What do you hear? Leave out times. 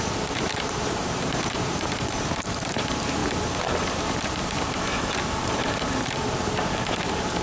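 Footsteps on a paved path and handling knocks from a handheld camera, heard as scattered, irregular light clicks over a steady outdoor background hiss.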